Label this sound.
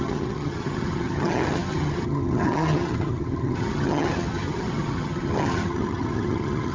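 snowmobile engine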